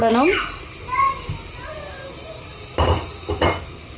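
Two short clattering knocks of kitchenware, the first about three seconds in and the second about half a second later, while chopped raw liver is being put into a non-stick wok.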